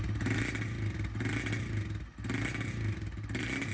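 Honda CG 160 single-cylinder motorcycle engine running loud through a Toruna aftermarket exhaust. The throttle is blipped in quick repeated surges, each about half a second apart, with a brief drop a little past two seconds in. This is the exhaust's sound before a steel bar is pushed into the tailpipe.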